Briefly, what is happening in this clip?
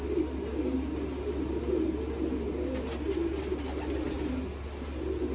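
Racing pigeons cooing in a loft, many overlapping coos that run on steadily, with a steady low hum underneath.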